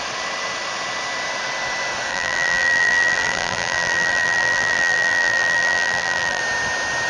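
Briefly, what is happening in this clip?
SEW Eurodrive three-phase electric motor running on an Allen-Bradley PowerFlex 4 variable-frequency drive, with a steady whirring rush and a high whine that wavers slightly in pitch.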